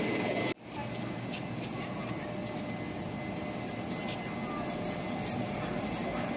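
A Fuxing express hauled by E200-series electric locomotive E240 pulling out of the station, its running noise growing steadily louder. About half a second in, the sound cuts off abruptly before the departure noise starts.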